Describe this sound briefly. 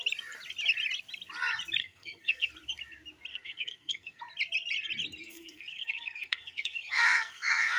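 Aseel chicks peeping continuously in rapid, high chirps as they feed.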